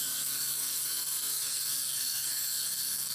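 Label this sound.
angle grinder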